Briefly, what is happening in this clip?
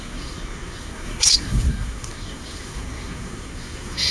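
Juvenile European starlings chirping and squawking at a feeding pile.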